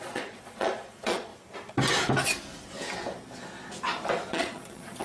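A run of irregular sharp knocks and clatters of hard objects, the loudest two close together about two seconds in.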